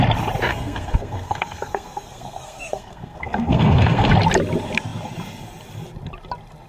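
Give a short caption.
Scuba diver breathing through a regulator underwater.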